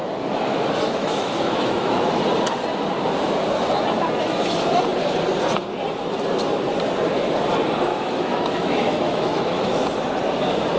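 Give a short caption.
A crowd of people talking at once: a steady murmur of many voices in a large hall.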